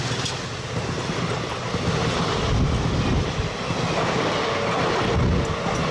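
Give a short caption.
Express train's passenger coaches rushing past at close range, the wheels clattering over the rail joints.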